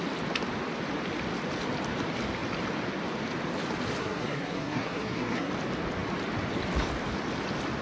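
Fast, silty river water rushing steadily around a kayak, with wind buffeting the microphone in a few low gusts, the clearest a little after six and a half seconds in.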